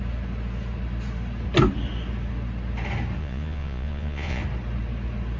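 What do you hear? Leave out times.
Steady low hum of a Meitetsu 9500-series electric train standing at a station platform, heard from the cab.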